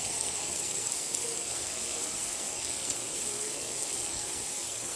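Steady outdoor background hiss with a constant high-pitched band and no distinct events.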